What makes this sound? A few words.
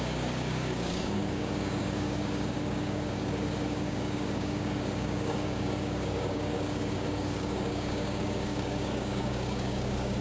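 snowblower engine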